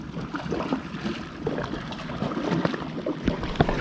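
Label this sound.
water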